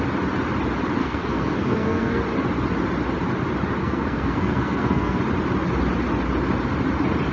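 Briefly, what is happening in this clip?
Steady rushing background noise without a clear rhythm.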